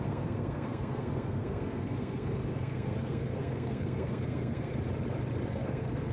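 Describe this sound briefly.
ATV engine running steadily under way at an even speed, its hum holding the same pitch throughout.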